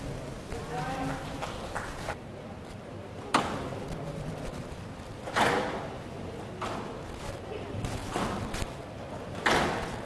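Squash rally on a glass court: sharp cracks of the ball off rackets and walls, one every second or two, in a reverberant hall.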